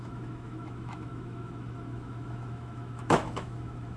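Steady electrical hum, with a sharp crackle of plastic blister packaging being handled about three seconds in, then two lighter plastic clicks shortly after.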